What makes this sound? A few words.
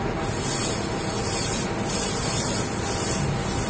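laser cleaner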